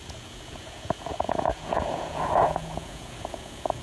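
Handling noise from the camera being picked up and moved: a cluster of small clicks and knocks with a brief rubbing sound in the middle, then a single click near the end.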